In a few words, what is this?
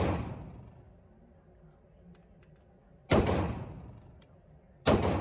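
pistol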